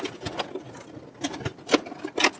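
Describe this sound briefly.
SATA data and power cables being handled and plugged in inside a metal PC case.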